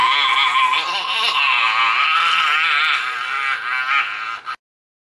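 Several young men's voices yelling a long, drawn-out "Whassuuup!" together over the phone, the pitch wavering up and down. It cuts off suddenly a little after four and a half seconds in.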